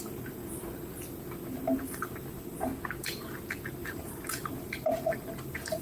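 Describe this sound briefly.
Close-miked mouth sounds of a person chewing handfuls of rice and curry eaten by hand: wet chewing with sharp clicks and smacks that come in bursts, with quieter pauses between mouthfuls.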